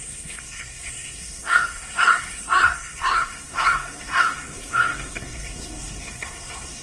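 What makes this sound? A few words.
crow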